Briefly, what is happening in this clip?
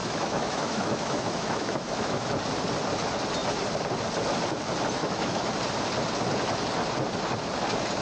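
Heavy rain mixed with hail pelting down on pavement and on parked cars and motorbikes, a loud steady hiss.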